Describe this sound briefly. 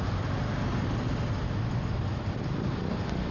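Street traffic: a steady low rumble of car and motorbike engines passing close by.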